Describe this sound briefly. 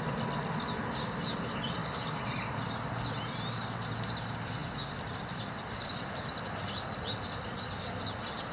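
A flock of finches twittering and chirping continuously.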